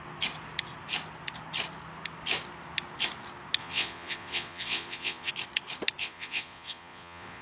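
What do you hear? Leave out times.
A knife scraped again and again down a ferrocerium rod, throwing sparks onto fatwood and pine-cone tinder to light a fire.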